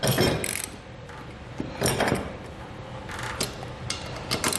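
Socket ratchet and socket clinking on a bolt of a steel ladder-rack clamp bracket, with short runs of ratchet clicking, in several irregular bursts; the loudest is near the start.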